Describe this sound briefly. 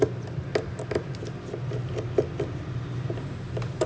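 Small hard clicks and taps of tools and parts being handled during phone repair work, scattered over a steady low hum.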